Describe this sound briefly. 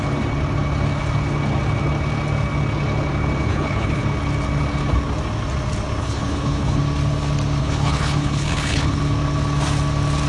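Rear-loader garbage truck's engine idling steadily, with a few sharp knocks from bags being thrown into the hopper.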